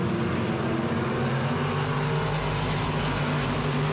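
A field of dirt-track stock cars running together around the oval, many engines blending into one steady, loud mix of engine noise.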